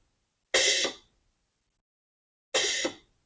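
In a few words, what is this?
soda maker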